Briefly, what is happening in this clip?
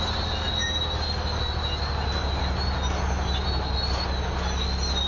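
Large crawler bulldozer working: its diesel engine runs steadily under load, and its steel tracks give a continuous high metallic squeal.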